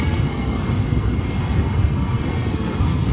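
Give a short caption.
Passenger coaches of a Humsafar train rolling past a platform, a steady low rumble of wheels on the track.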